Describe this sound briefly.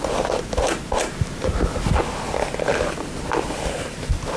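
A bristle paddle brush drawn through wet hair in repeated, irregular short strokes, quiet scratchy brushing with soft rustles.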